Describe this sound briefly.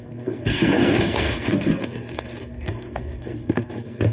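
Plastic wrapping and packing tape on a cardboard parcel being cut and torn open.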